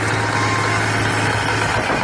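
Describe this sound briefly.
Crab boat's engine and deck machinery running with a steady low hum, joined by the rush of the sea along the hull.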